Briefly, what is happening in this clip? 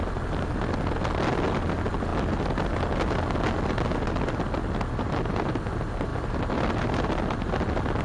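Cub light plane's piston engine and propeller running while taxiing, heard from inside the cockpit.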